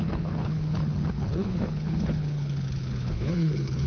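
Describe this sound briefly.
2005 Yamaha R6's inline-four engine under way.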